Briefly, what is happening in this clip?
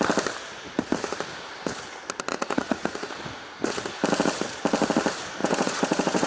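Automatic weapons firing in long bursts of rapid shots, with short lulls between bursts.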